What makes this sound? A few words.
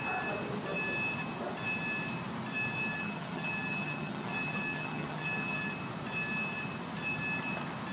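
level crossing alarm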